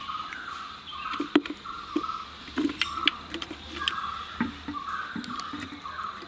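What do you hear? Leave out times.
Cut narthangai (citron) pieces dropped by hand into a plastic jar, with a few light knocks and dull thuds as they land.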